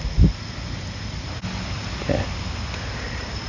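Two dull low thumps near the start from a handheld camera being jostled while carried over ground, under a faint steady high-pitched whine.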